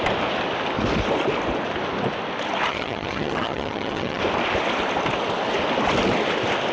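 Whitewater rushing steadily around a kayak, heard close to the water from a camera on the boat, with a few sharper splashes against the hull and camera.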